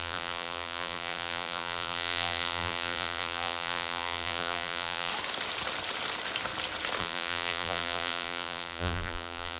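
Chicken pieces coated in egg and flour batter deep-frying in hot oil in a wok: a steady, dense sizzle full of fine crackles and pops. A low bump comes right at the start and another near the end.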